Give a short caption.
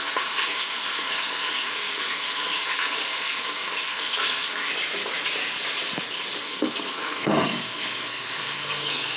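Pork tenderloin pieces searing in hot oil.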